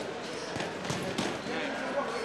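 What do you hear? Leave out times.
Punches landing in a boxing gym.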